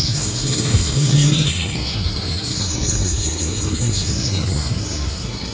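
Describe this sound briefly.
Several songbirds singing in woodland, with overlapping high trills and quick runs of repeated notes for most of the stretch, over a steady low background rumble.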